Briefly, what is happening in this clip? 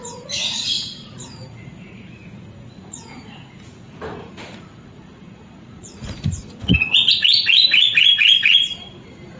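Caged ruby-throated bulbul (kutilang emas) singing in full voice.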